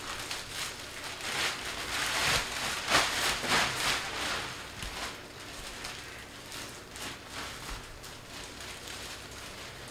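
Stack of Topps Merlin Chrome trading cards being gathered and shuffled through by hand: a dry rustle of cards sliding against each other, with quick flicks. It is loudest from about one and a half to four and a half seconds in, then softer.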